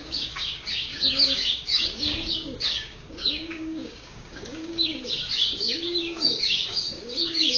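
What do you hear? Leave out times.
Birds chirping busily and without pause.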